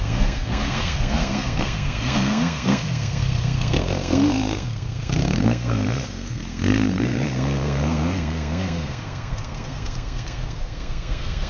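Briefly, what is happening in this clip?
Enduro motorcycle engines revving hard as riders pass, one after another, the engine pitch climbing and dropping with throttle and gear changes.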